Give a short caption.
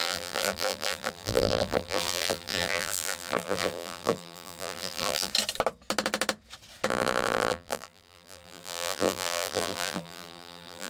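Hand float scraping and tapping across stiff sand-cement deck mud. It makes gritty strokes broken by sharp clicks.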